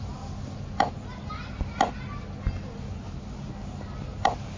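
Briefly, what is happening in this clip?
Four sharp clicks.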